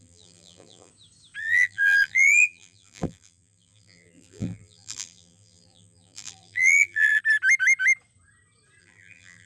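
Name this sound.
songbird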